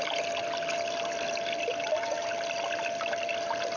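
Water swishing and trickling in a blue plastic gold pan as black-sand concentrate is panned, with small scattered drips and splashes. A steady high hum runs underneath.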